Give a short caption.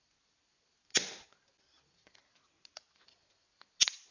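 Thin plastic wrapping crackling and snapping sharply as it is peeled off a small peach-shaped gummy candy.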